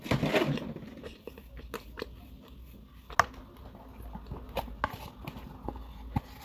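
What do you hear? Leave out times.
Close-up biting and chewing of a dry, crumbly chunk of clay: irregular crisp crunches and cracks.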